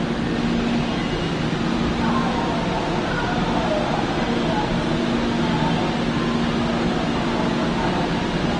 Soundscapes > Urban
250806 192901 PH Travelling in MRT through Manila
Traveling in MRT. (metro rail transit) through Manila (binaural, please use headset for 3D effects). I made this binaural recording while travelling in MRT (metro rail transit) through Manila (Philippines), from North Avenue station to Taft Avenue station. First, I’m waiting the train on the platform, and when it arrives, I come in. Then, one can hear passengers chatting, the doors of the train opening and closing, the buzzer when the doors close, voices announcements, and more. At the end of the file, I exit from the train. Recorded in August 2025 with a Zoom H5studio and Immersive Soundscapes EarSight Binaural microphones. Fade in/out and high pass filter at 60Hz -6dB/oct applied in Audacity. (If you want to use this sound as a mono audio file, you may have to delete one channel to avoid phase issues).
station, MRT, people, field-recording, train, Manila, kids, announcements, atmosphere, binaural, passengers, buzzer, platform, noise, women, ambience, Philippines, soundscape, doors, public-transportation, horn, voices, children, noisy, men